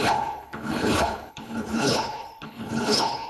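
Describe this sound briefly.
Angle grinder with a cut-off disc cutting through a rusty metal strip, a steady whining grind.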